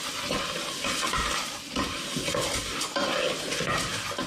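Raw basmati rice frying in a stainless steel pot, sizzling steadily while a wooden spoon stirs it, with irregular scrapes of the spoon against the pot.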